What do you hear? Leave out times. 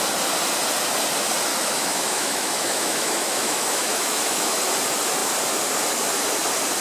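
Steady rush of a small waterfall and the stream cascading over rocks below it.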